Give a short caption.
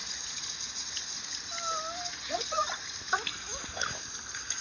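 Garden hose spraying a jet of water in a steady hiss while a dog bites at the spray.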